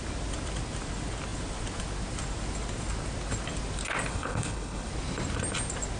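Handling of a partly disassembled wirewound rheostat and a screwdriver: a sharp metallic click about four seconds in, then a few softer clicks and knocks as the metal parts are moved. Quiet before that.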